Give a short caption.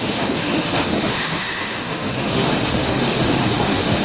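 Cab of a moving 2-8-2 Mikado steam locomotive: a steady, loud running noise of the engine and its wheels on the track, with a faint steady whine.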